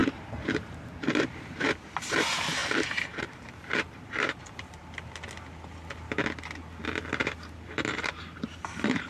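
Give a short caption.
Cornstarch crunching in many short, irregular crisp crunches as it is squeezed in the hands and chewed.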